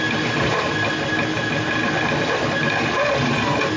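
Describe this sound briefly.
Steady background hum with a few light clicks and taps of small brass lock parts, key pins and the lock plug, being handled while re-pinning the lock.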